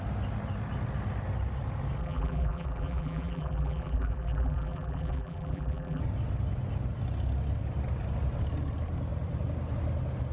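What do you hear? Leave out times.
A line of vintage farm tractors, among them a blue Ford loader tractor and red Farmalls, driving past one after another, their engines running steadily with a deep, even note.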